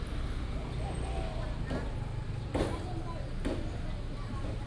Traffic Sound, Sitting in the park, Near the traditional markets, Bird calls
Da’an District, Taipei City, Taiwan, July 2015